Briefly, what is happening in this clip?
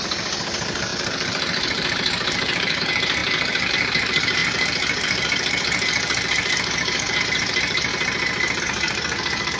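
TAFE 1038 DI tractor's diesel engine idling with a fast, even knocking beat.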